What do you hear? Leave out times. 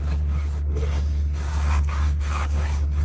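Microfiber applicator pad wiping tire dressing onto a rubber tire sidewall.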